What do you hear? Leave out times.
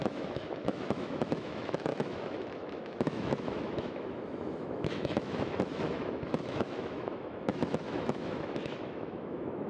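Fireworks display.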